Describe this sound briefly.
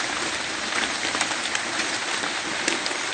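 Light rain pattering on rainforest foliage, a steady hiss with scattered drops.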